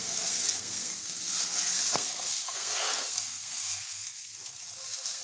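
Dry straw rustling and crackling as gloved hands press and mix it into wet cement paste.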